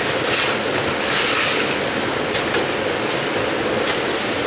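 Water pump running steadily, with a few brief higher noises over it.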